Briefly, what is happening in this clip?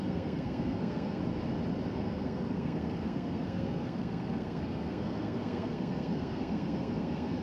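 Steady cabin noise of an airliner in flight: an even, low rush of engine and airflow.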